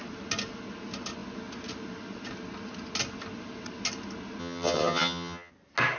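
Dumplings being set into a stainless steel collapsible steamer basket, with light metal clicks and knocks over a steady background hum. Near the end come two louder, ringing clinks of tableware.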